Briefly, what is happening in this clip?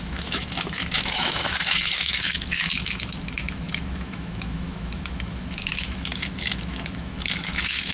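Clear protective plastic film being peeled off a glossy drum-module panel and crumpled, crinkling in two spells with scattered small clicks and taps.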